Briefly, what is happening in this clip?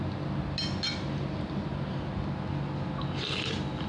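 A person eating chicken noodle soup with a metal spoon.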